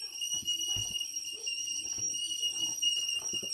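Tea kettle whistling at the boil in one steady high tone, with faint knocks and rustles of cardboard oatmeal boxes being handled and set down on a counter.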